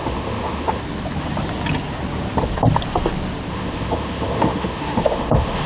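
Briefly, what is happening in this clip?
A few sharp knocks and thumps on a fishing boat as a freshly caught largemouth bass is handled and unhooked.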